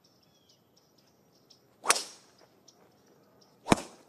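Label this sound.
golf club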